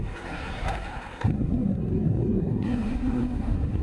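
Yamaha R1 inline-four sport bike pulling away and accelerating, its engine rumble mixed with wind rushing over the microphone, which gets louder about one and a half seconds in. Near the end the engine settles into a steady note.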